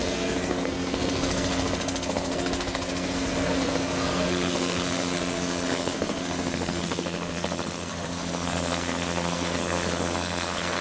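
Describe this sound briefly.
Bell 206 JetRanger helicopter flying in and setting down on a helipad, its rotor giving a steady, even beat.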